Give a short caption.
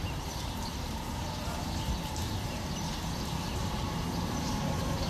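Tram running on street track.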